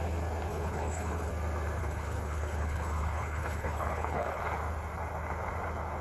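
Truck being driven: a steady low engine drone with road noise.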